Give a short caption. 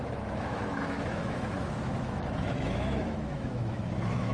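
Yale GLP110 propane forklift's engine running as it drives and turns, its pitch rising and falling with the throttle.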